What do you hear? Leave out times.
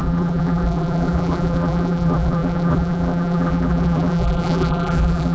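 Small motorcycle engine running steadily at cruising speed, heard from the rider's seat.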